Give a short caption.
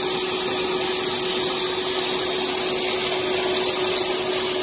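Kärcher Puzzi 10/1 spray-extraction vacuum running steadily: a motor hum under the hiss of suction as its clear upholstery nozzle pulls dirty water and grime out of a fabric car seat.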